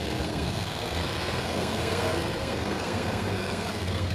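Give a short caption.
Several demolition derby stock cars' engines running and revving together in a steady, dense din.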